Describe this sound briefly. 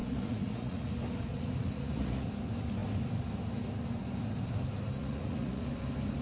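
Inside a MAZ 103.485 city bus under way, heard from near the rear door: its Mercedes-Benz diesel engine, driving through an Allison automatic gearbox, running steadily with a low hum and road noise.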